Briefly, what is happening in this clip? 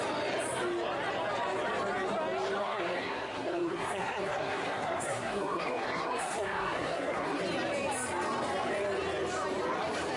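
Crowd chatter: many people talking at once in a large room, a steady, loud babble of overlapping voices with no single voice standing out.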